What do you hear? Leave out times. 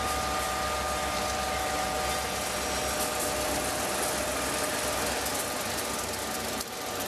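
Diesel locomotive horn sounding three blasts: a long one, a shorter one.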